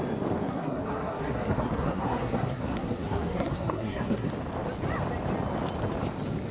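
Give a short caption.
Wind buffeting the microphone, a steady low rumble.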